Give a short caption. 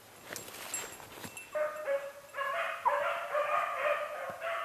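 A pack of beagles baying while running a rabbit, several hounds' cries overlapping in quick repeated bursts.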